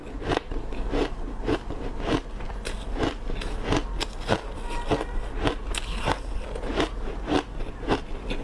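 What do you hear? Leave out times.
A person crunching and chewing shaved ice dusted with matcha and milk powder, close to the microphone. Crisp crackling bites follow one another without pause throughout.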